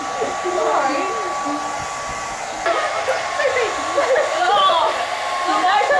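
Handheld electric hair dryers blowing steadily, a continuous airy rush with a steady whine. About three seconds in the sound shifts and grows a little louder.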